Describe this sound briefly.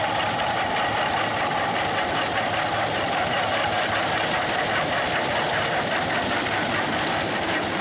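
Minneapolis-Moline tractor engine running steadily under load while pulling a plow, a strong low hum.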